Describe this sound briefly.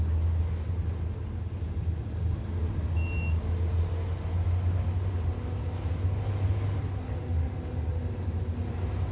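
City bus engine rumbling low and steady while the bus drives through traffic, heard from inside the bus.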